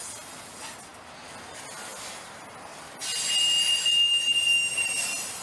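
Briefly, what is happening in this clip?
Union Pacific intermodal freight train rolling past.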